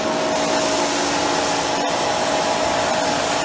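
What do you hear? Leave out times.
A small high-intensity micro burner running hot, with a loud, steady rush of flame noise over a few steady hum tones.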